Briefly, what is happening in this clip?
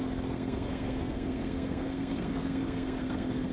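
Racing kart engine running at speed.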